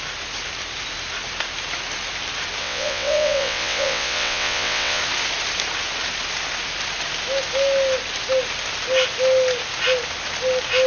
Wood Piegon and rain at the Esseres
Binaural recording with Zoom H6
Lavacquerie, France, 20 August 2015